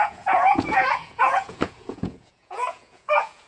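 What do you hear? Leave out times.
Young hound dogs barking and yelping over and over in quick runs, with short pauses between bouts: the baying of a puppy on the chase after a rabbit.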